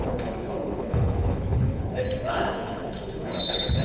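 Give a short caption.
Indoor volleyball match: sharp slaps of the ball being hit and landing on the hardwood floor, mixed with players shouting and calling out, all echoing in a large gym.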